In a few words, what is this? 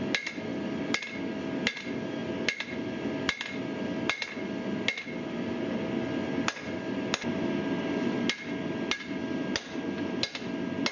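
hammer on anvil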